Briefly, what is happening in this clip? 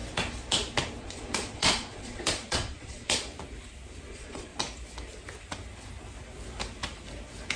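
Hands patting a ball of arepa dough between the palms to flatten it.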